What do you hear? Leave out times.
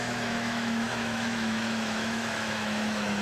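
Super stock pulling tractor's diesel engine running flat out under full load while pulling the sled, a loud steady drone.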